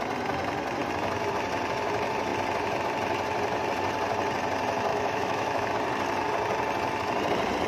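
Singer 8280 electric sewing machine running steadily at an even speed, stitching a narrow hem along fabric, with a constant motor whine under the needle's fast chatter.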